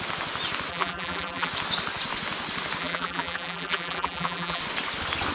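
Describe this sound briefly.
Heavy rain falling on the reservoir surface, a steady hiss full of fine drop ticks.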